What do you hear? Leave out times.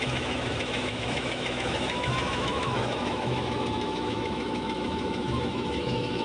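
Tractor-driven wheat thresher running steadily, a dense clattering machine noise over the low, even throb of the tractor engine.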